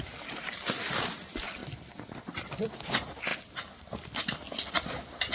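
Long-handled hand hoe chopping and scraping into soil and weeds around a young plant: sharp, unevenly spaced strikes, about two a second.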